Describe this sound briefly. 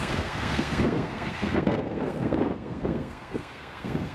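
Amagi Railway AR300-series diesel railcar pulling away from a station, its diesel engine running under load as it passes close. As it draws off, the wheels clack over rail joints.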